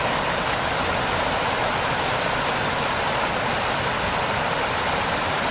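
Steady rushing of a swollen, fast-flowing river in flood.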